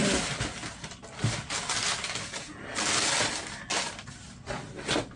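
Handling noises from a shoebox and the hiking shoes being unpacked: paper and cardboard rustling, loudest about two and a half seconds in, with a few light knocks and taps.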